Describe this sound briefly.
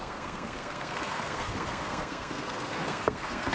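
Legs in waterproof pants wading through knee- to thigh-deep flowing river water: steady rushing and sloshing.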